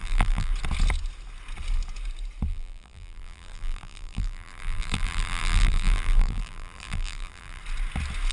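Mountain bike running fast down a dirt trail, heard from a helmet camera: a continuous uneven rumble of wind on the microphone and tyres on dirt, broken by many sharp knocks and rattles as the bike hits bumps.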